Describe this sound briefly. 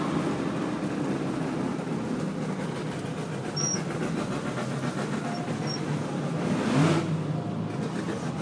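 Mazda RX-3's peripheral-port 13B twin-rotor engine droning steadily from inside the cabin while cruising, with tyre noise on a wet road.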